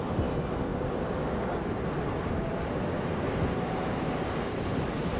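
Ocean surf breaking on a sandy beach: a steady, loud wash of waves.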